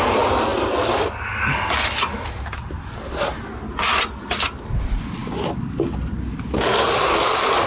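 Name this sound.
trowel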